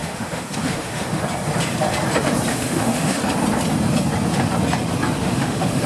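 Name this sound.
steam train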